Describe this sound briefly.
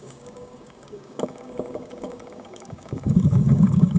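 Scuba diver breathing through a regulator underwater.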